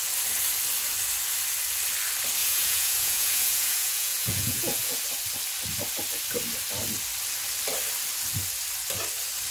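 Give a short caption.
Pork chops sizzling steadily in a hot cast-iron skillet on a wood-burner top.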